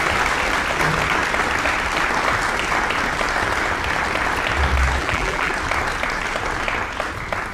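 Audience applauding, a dense patter of clapping that thins and dies away over the last couple of seconds.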